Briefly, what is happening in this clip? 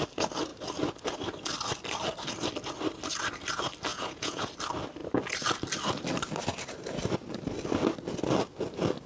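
Powdery frost crunching under a metal spoon as it scrapes and scoops through a box of frost, with crisp bites and chewing of frost mouthfuls; dense, irregular crackles with occasional sharper crunches.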